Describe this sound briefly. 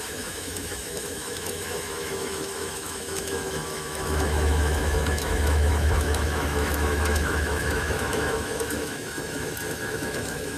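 G scale model train running along outdoor garden track, heard close up from the train: a steady whirring drive with a held whine, and small clicks from the wheels on the rails.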